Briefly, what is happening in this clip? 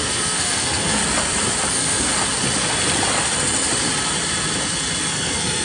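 Drill-driven rotary dryer-vent brush on a flexible rod, spinning inside the dryer duct and scrubbing out lint in a steady whir.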